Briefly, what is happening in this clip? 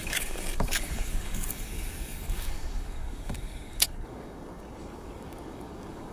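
A cast from a kayak with a baitcasting rod and reel: rustling handling noise and line paying out, with several sharp clicks.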